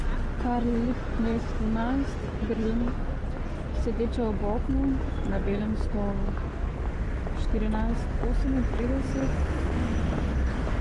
this sonorous fragment is part of Sitting by the window, on a white chair. Karl Liebknecht Straße 11, Berlin, collection of 18 "on site" textual fragments ... Ljubljana variation
Secret listening to Eurydice 10, as part of Public reading 10
Zahodna Slovenija, Slovenija, 7 June